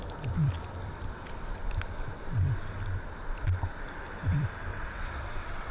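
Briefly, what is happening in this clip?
Surf water sloshing and slapping against a camera held at the surface in shallow whitewater.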